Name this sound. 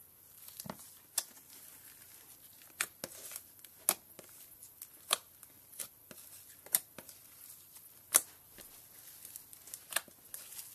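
slime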